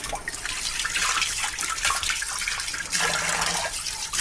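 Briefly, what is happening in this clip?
Tap running, the water splashing into a ceramic sink.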